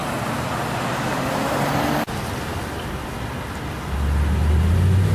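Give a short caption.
Sports cars accelerating hard one after another, their exhaust notes rising in pitch through the revs: first an Ariel Atom pulling away.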